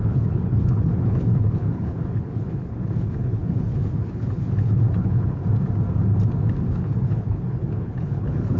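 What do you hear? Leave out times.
Car interior noise on a snowy road.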